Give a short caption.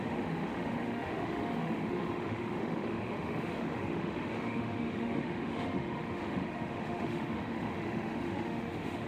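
Freight train of covered hopper cars rolling past close by: steady rumble of steel wheels on the rails.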